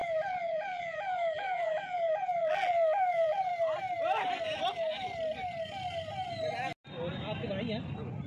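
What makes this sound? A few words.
siren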